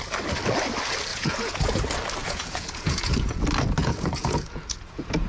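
Water splashing and sloshing around a fishing kayak, with many short knocks and clicks of rod, reel and gear against the hull, as a hooked striped bass is fought and reeled in.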